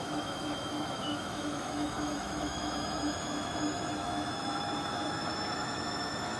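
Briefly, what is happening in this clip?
JHS1300 film slitter rewinder running at speed, a steady mechanical noise with several whining tones that drift slowly up and down in pitch.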